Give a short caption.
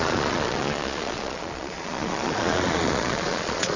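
Sea waves breaking on a beach.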